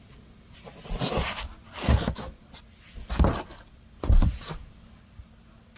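Cardboard box being handled: a short scraping rustle, then three dull thumps a second or so apart.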